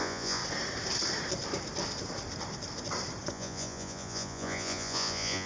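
Felt-tip Sharpie marker rubbing over a painted rock's rough surface as it colours in, in quiet repeated short strokes with small clicks.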